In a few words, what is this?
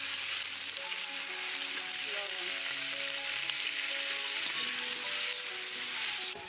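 frying food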